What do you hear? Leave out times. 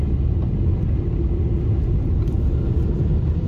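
Cabin rumble of a Boeing 747-8i on short final, heard from a window seat over the wing.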